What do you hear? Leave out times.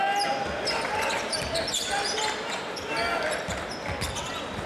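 Basketball court sound during play: a ball being dribbled on the hardwood floor and short high squeaks of shoes, over the steady murmur and calls of an arena crowd.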